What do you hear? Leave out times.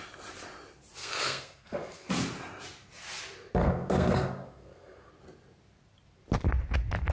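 Handling noises.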